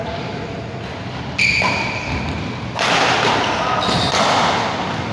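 Badminton rally: three sharp racket hits on the shuttlecock, roughly one and a half seconds apart, each ringing out in the echo of a large hall.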